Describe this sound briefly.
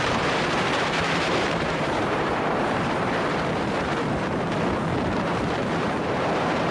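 Speedboat running at speed: a steady engine drone under heavy wind buffeting on the microphone and the rush of water along the hull.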